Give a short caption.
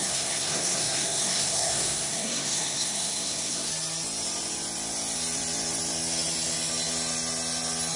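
Petrol-engine cut-off saw cutting through a chained metal gate with an abrasive disc.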